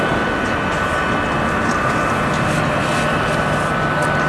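Boeing C-17 Globemaster III's four turbofan engines running at taxi power: a steady jet whine on several held tones over a low rumble.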